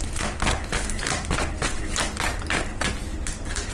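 A tarot deck being shuffled by hand: a quick, irregular run of card clicks and slaps, about four or five a second.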